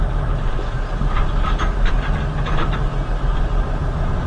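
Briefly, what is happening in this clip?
Fishing boat's engine idling, a steady low rumble under the drifting boat.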